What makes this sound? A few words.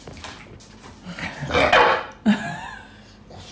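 dog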